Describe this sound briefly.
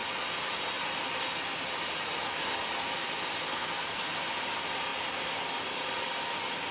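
Band sawmill blade cutting lengthwise through a large hardwood log: a steady, loud sawing hiss with the mill's machinery running.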